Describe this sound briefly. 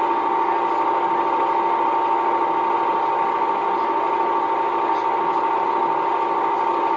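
Home-movie film projector running: a steady mechanical whir with a constant hum.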